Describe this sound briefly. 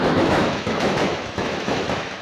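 A fireworks stall's stock of hundreds of fireworks set off all at once by accident.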